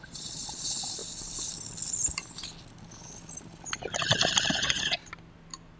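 Someone smoking from a small glass pipe lit with a lighter, faint: a soft hiss of the hit being drawn in for about two seconds, then a rougher breathy burst with a fine crackle about three and a half seconds in.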